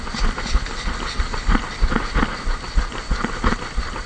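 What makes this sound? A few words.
footsteps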